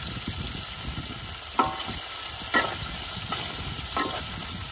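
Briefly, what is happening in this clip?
Red chillies and chopped garlic frying in hot oil in a steel wok: a steady sizzle, with a metal spatula and knife scraping and clicking against the wok.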